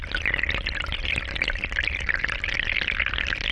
Houtrustweg, Den Haag - hydrophone rec of a little stream next to a drain
Mic/Recorder: Aquarian H2A / Fostex FR-2LE
The Hague, The Netherlands, 1 May 2009, 14:30